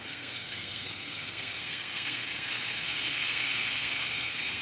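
Hanger steak sizzling steadily in hot fat in a cast-iron skillet as it is spoon-basted, the sizzle getting a little louder about one and a half seconds in.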